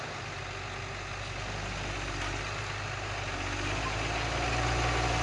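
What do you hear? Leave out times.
New Holland T6050 tractor's diesel engine working steadily under load while pulling a Kverneland reversible plough through rough ground.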